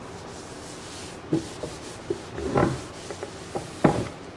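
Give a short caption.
A sanding sponge is rubbed by hand over the surface of a resin painting, scuffing the resin ahead of a flood coat.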